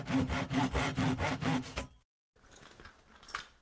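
Hand saw cutting wood in quick, even strokes, about two a second, stopping about two seconds in; a faint scraping follows.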